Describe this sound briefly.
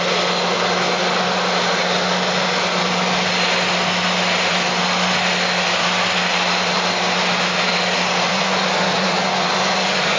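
Handheld leaf blower running steadily while blowing snow: a constant motor hum under the rush of air.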